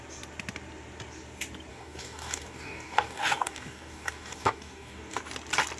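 Clatter of a wooden pinning tray and loose metal locks being moved about on a workbench: scattered small clicks and knocks, with a few sharper knocks from about three seconds in.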